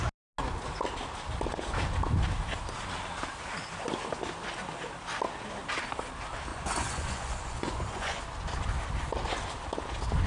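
Tennis on a clay court: a few sharp racket-on-ball strikes, one to two seconds apart, with footsteps on clay over a low outdoor rumble. Voices come in near the end.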